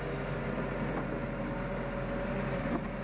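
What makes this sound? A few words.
diesel engine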